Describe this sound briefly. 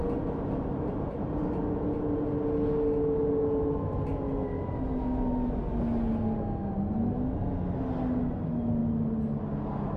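Alexander Dennis Trident ALX400 double-decker bus heard from inside the lower deck: the engine and drivetrain hum steadily while the bus runs at speed.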